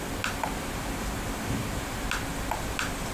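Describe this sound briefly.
Computer mouse clicking: about a dozen sharp, single clicks at uneven intervals, some in quick pairs, over a steady low hum.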